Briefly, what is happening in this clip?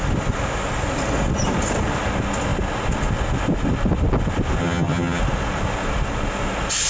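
Rear-loader garbage truck's engine and hydraulic bin lifter running as a large metal bin is tipped and emptied into the hopper, over a steady low rumble.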